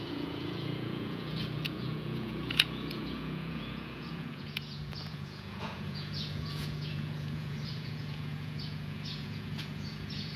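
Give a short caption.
A steady low hum.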